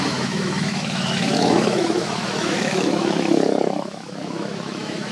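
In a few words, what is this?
engine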